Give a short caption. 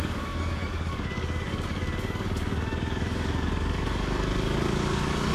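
Motorcycle engine running steadily while riding along a town street, close to the microphone, with road noise.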